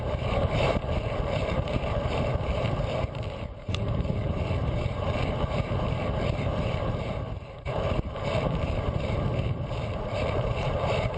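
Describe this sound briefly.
Steady rush of wind over a bike-mounted camera, mixed with tyre noise on asphalt, from a road bike riding at speed.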